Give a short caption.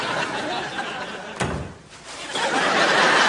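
Sitcom studio audience laughing.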